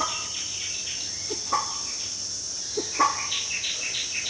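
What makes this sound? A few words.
animal calls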